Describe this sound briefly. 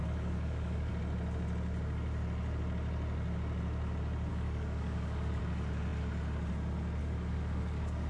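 Massey Ferguson 245 tractor engine running steadily under load while mowing with a tractor-driven rotary cutter (bush hog) through grass.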